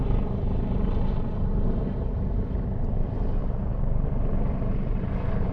Lake Biwa Shoreline, Kusatsu-shi, Shiga-ken, Japan - Helicopters
Soundscape dominated by three helicopters circling overhead and to the southwest of the Lake Biwa shoreline in Kusatsu. The helicopters appeared to be assisting in a police investigation. Audio was captured by a Sony PCM-M10 recorder and two Micbooster Clippy omnidirectional mics attached to a bicycle handelbar bag for a quasi-binaural sound image.